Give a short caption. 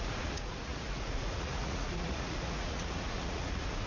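Water rushing and churning out of a dam spillway gate, a loud steady rush, with wind rumbling on the microphone.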